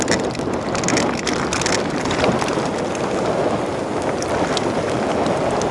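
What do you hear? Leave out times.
Wind buffeting the microphone and mountain-bike tyres rumbling over a rough gravel-and-grass track on a fast descent, with frequent short rattles and clicks from the bike over the bumps.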